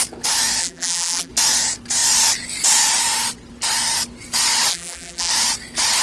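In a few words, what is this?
spray can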